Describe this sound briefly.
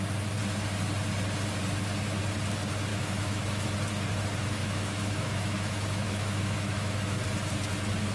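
Steady low hum with an even hiss over it, the constant running noise of a grill station with glowing infrared burners.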